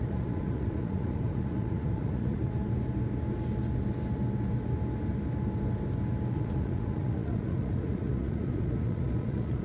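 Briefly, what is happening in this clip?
Cabin noise inside a Boeing 787-9 in descent: a steady deep roar of airflow and its GEnx engines.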